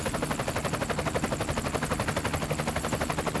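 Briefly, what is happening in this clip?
Multirotor drone's propellers whirring steadily and loudly, a rapid flutter over a steady hum.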